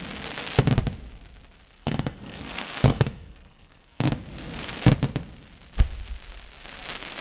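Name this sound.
fireworks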